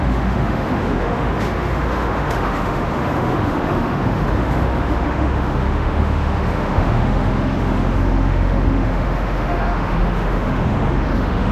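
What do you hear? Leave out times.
City street ambience: a steady low rumble of road traffic passing nearby.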